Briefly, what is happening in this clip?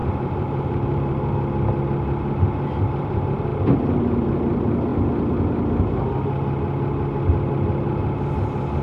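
Boat engine running steadily.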